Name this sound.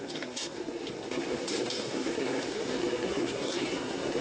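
blacksmith hammer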